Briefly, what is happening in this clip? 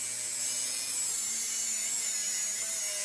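Angle grinder with a cutting disc slicing through 6 mm mild steel plate: a steady, unbroken motor whine with the disc grinding into the steel. The cut is sped up to about two and a half times.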